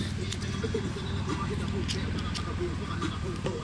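Indistinct, muffled voice sounds over a steady low hum, with a few faint clicks.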